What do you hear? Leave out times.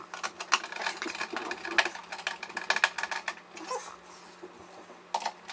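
Small screws being turned in with a hand screwdriver through the metal base plate of a coffee maker. Bursts of clicking and scraping alternate with short pauses and the rattle of screws and parts being handled.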